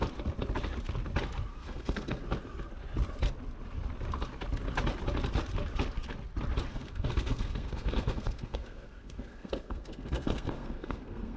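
GT Fury downhill mountain bike riding fast over a rough, rocky dirt trail: tyres crunching over dirt and stones, with constant clattering from the chain and frame at every hit over a low rumble. A sharp, loud knock comes near the end.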